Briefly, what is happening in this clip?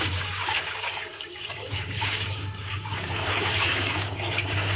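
Clothes being hand-washed in a stainless steel basin of soapy water: a wet cloth is dunked, lifted and squeezed, so the water splashes and sloshes and runs back into the basin.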